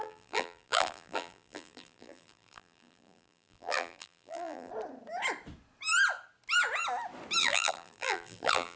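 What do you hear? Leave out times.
Puppies play-fighting, giving short high-pitched yaps and barks in several flurries.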